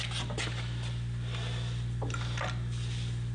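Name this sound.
torque wrench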